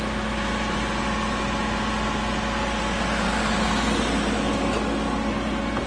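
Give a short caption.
Anderson CNC router powered up and running.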